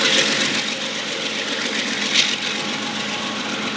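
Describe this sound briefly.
Double-stack container cars rolling past close by.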